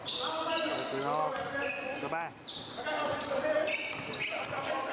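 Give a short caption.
Basketball game play on a hardwood gym court: a ball bouncing with players' voices calling out, echoing in the large hall.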